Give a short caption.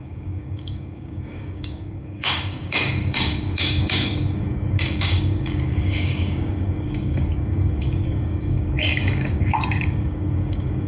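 Eggs tapped against a hard edge to crack their shells.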